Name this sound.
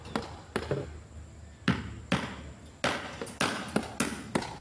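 hammer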